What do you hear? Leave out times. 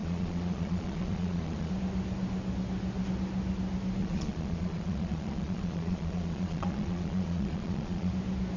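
A steady mechanical hum with a few faint clicks.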